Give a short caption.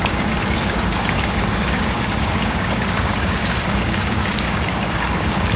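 Water of an artificial backyard stream running steadily in a continuous trickle.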